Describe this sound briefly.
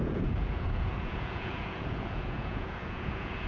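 Jet aircraft engines running with a steady rumble and a faint high turbine whine.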